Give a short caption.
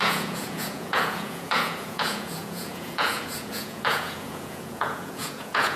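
Writing: about fifteen short, sharp scratchy strokes and taps at uneven intervals, as a structure is drawn out stroke by stroke.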